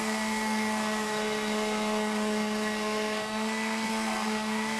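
Electric random orbital sander running steadily against the curved edge of a wooden breasthook, smoothing it: a constant motor hum under a loud sanding hiss.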